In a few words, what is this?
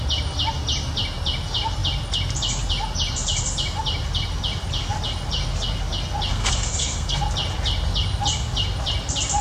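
wildlife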